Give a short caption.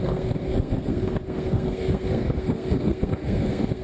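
Outboard motor running at a steady throttle, driving a small aluminum skiff under way, with one unchanging droning pitch.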